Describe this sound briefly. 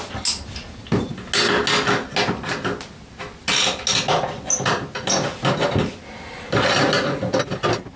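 Handling of small metal bathtub drain parts: irregular clinks and taps of a screwdriver, screw and metal overflow plate against each other and the tub, mixed with rustling of the new drain kit's plastic packaging.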